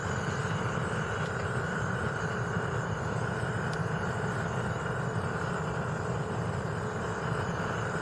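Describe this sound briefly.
Long-wand propane torch burning steadily into a small furnace, a constant rushing noise with no breaks, as it heats a can crucible of zinc to melting.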